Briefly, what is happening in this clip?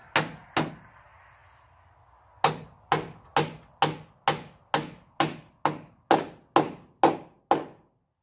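Claw hammer driving nails through building wrap into wooden framing.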